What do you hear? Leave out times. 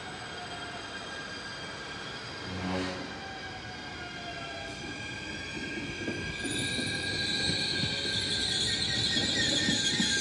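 Dutch electric passenger trains moving through the station.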